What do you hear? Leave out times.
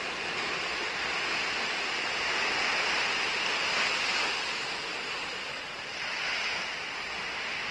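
Steady rush of sea waves on a rocky shore, mixed with wind on the microphone.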